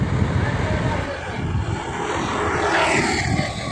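Outdoor background noise: a steady low rumble with hiss that swells briefly about three seconds in.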